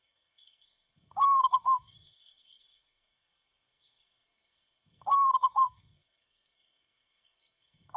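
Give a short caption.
Zebra dove (perkutut) singing with a big voice.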